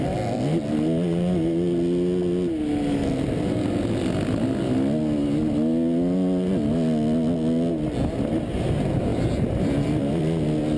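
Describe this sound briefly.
Motocross dirt bike engine heard from on board, revving up and dropping back again and again as the rider accelerates, shifts and backs off through the turns.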